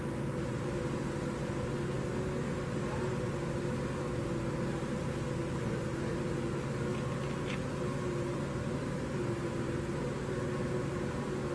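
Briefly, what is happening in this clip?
Motch twin-spindle CNC vertical turret lathe running under power: a steady mechanical hum with several held tones, and a few faint clicks.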